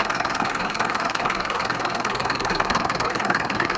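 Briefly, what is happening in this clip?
Mercedes-Benz OM924 LA truck diesel engine idling with a steady diesel clatter.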